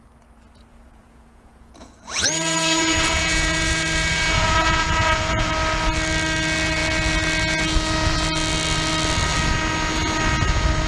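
Skywalker 1900 FPV plane's electric motor and propeller spinning up sharply about two seconds in: a quick rising whine that settles into a loud, steady high-pitched drone at full throttle as the plane is launched and climbs. Before that there is only faint hiss.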